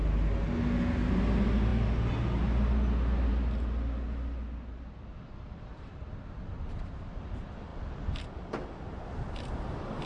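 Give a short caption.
City buses running on natural gas (CNG) drive past and climb a steep road one after another, their engines running with a low rumble.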